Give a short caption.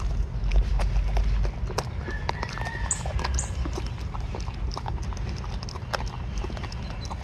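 Australian Shepherd chewing a raw chicken foot: irregular crunches and cracks of the small bones between its back teeth, over a low rumble.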